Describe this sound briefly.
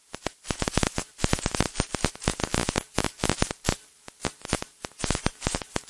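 Irregular crackling clicks, like static on the audio feed, some sharp and loud.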